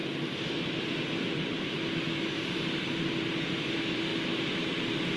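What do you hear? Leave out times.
Twin jet engines of an Allegiant Airbus A320-family airliner running steadily at taxi power: an even rush with a steady low hum.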